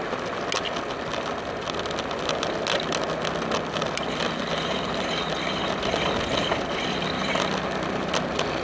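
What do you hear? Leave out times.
Bicycle riding along a paved trail: steady tyre and road noise.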